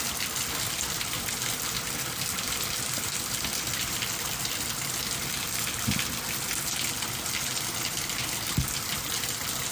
Soundscapes > Nature
Autumn downpour log-cabin Axelfors part 2
Autumn downpour on the wood terrace at log-cabin deep in the forest just outside Axelfors Sweden. Stream-flow. Close to motorway. On a windy day. Sound of rain-drops from the tile rooftop. Original field-recording.
Autumn, backwoods, downpour, field-recording, forest, log-cabin, nature, rain, rain-drops, rainstorm, rooftop, Scandinavia, Sweden, torrent, wilderness, windy, woodlands